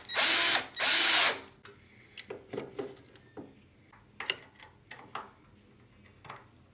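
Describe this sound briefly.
Cordless drill-driver driving wood screws up into a tabletop.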